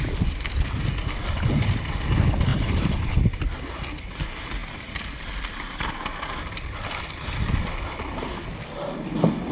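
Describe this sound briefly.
Wind rushing over a helmet camera's microphone as a Canyon Torque full-suspension mountain bike rolls fast down a gravel and dirt trail, its tyres rumbling and the bike rattling and knocking over bumps.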